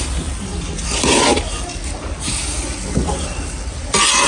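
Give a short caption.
A spatula stirring a dry, crumbly semolina and dried-fruit mixture in a large wok.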